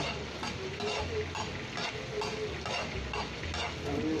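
Stainless steel spatula stirring and scraping chopped garlic around a ceramic-coated pan, two to three strokes a second, over the hiss of the garlic frying in oil.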